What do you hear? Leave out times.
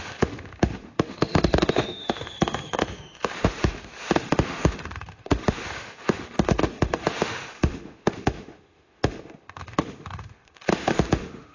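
Fireworks finale: a rapid barrage of aerial shell bursts and crackle.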